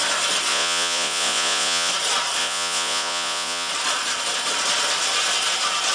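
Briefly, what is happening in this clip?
Wet pumice stick scrubbed hard over a ceramic-finish gas stovetop in quick back-and-forth strokes, a continuous gritty scraping. The abrasive is grinding off baked-on stains; it doesn't sound good but does the finish no harm.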